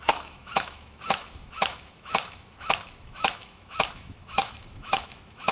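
Classic Army MP5A2 airsoft electric gun firing semi-auto, a dozen single shots at an even pace of about two a second.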